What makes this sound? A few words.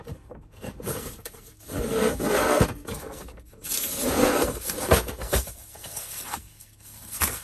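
handling noise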